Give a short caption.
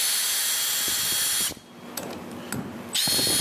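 Cordless drill-driver backing out #10 silicon bronze Frearson-head wood screws from a plywood boat bottom into the transom.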